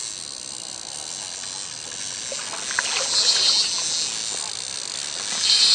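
Steady hiss of lapping water and wind, with two short, louder high-pitched bursts, about three and five and a half seconds in, from a spinning reel while a hooked fish is played.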